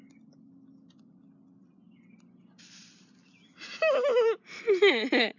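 A faint steady low hum, then loud laughter from about three and a half seconds in.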